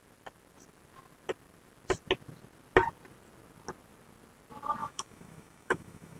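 Chalk tapping and scraping on a chalkboard as numbers are written: faint, irregular sharp taps, about nine in all, with a short scratchy stroke about four and a half seconds in.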